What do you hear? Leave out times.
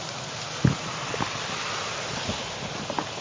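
Steady rain falling.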